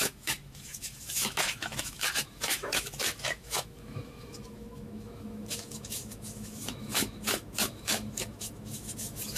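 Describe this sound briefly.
A deck of tarot cards being shuffled by hand: long runs of quick, sharp card clicks and flicks in clusters, with brief lulls.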